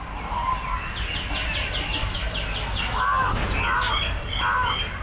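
Birds calling outdoors: a quick run of about ten high chirps, then three louder, harsher caw-like calls.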